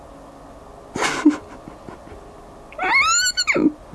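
A short breathy burst, then near the end one high-pitched cry that rises and then falls in pitch, under a second long.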